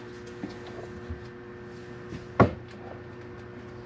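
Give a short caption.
Knocks and clunks of hands working inside a kitchen sink cabinet around the plastic drain pipes.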